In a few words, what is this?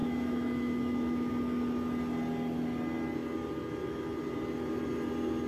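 vacuum cleaner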